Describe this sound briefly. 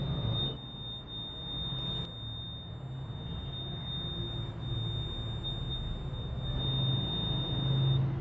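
Homemade fire alarm's buzzer sounding one steady, high-pitched tone, set off by a lighter flame heating the tube-light starter that serves as its heat switch.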